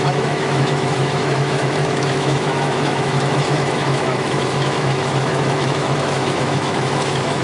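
Automatic cheese winders in a plastic twine (sutli) plant, running steadily: a dense mechanical whirring over a constant hum.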